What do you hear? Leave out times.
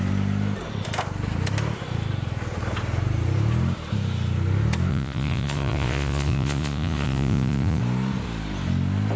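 Modified Suzuki Jimny JA11's engine running at low speed and revving up and easing off again and again as it crawls over boulders, with scattered knocks and scrapes.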